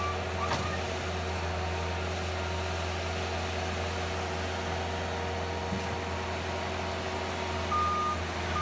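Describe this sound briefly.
Bobcat T190 compact track loader's diesel engine running steadily as the machine works and drives.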